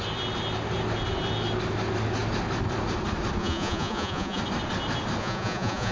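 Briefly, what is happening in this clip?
Southern Pacific #2472, a 4-6-2 Pacific steam locomotive, approaching along a curving track, growing steadily louder as it nears.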